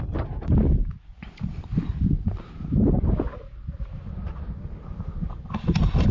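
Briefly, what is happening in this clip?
Wind buffeting a small camera microphone: rumbling noise with irregular gusts.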